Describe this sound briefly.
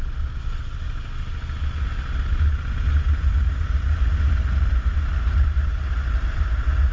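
Harley-Davidson Dyna Super Glide's air-cooled Twin Cam 96 V-twin running steadily as the motorcycle cruises at a constant speed, a deep, even rumble with no revving or gear changes.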